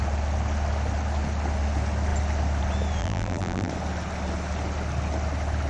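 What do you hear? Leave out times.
Steady wind rumbling on the microphone over the background hiss of open countryside, with a few faint high chirps.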